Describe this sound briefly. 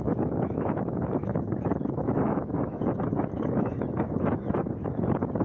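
Safari jeep driving slowly over a rough forest track: a steady rumble of engine and tyres, thick with irregular rattles and knocks from the vehicle.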